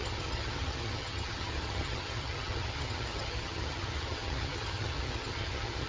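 Steady hiss with a strong low hum, the background noise of the recording microphone, with faint, irregular high ticks scattered through it.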